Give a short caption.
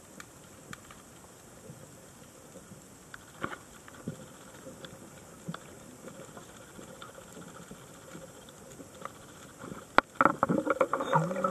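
Underwater sound through a camera housing.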